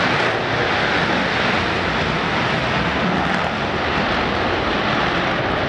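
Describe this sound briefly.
Rockwell B-1B Lancer's four General Electric F101 afterburning turbofans at takeoff power, a loud steady jet noise as the bomber rolls down the runway, passes and heads away into liftoff.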